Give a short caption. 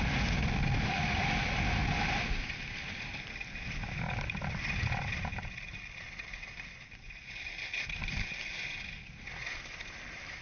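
Skis scraping and carving on packed snow with wind rushing over a helmet-mounted camera during a downhill ski run.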